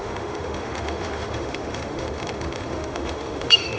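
Metal baseball bat striking a pitched ball near the end: one sharp ping with a brief metallic ring, heard over steady outdoor background noise and faint voices.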